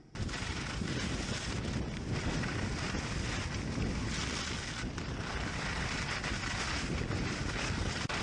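Wind buffeting a handheld camera's microphone as a skier runs downhill, mixed with the skis running over snow. It starts abruptly just after the beginning and stays loud and steady.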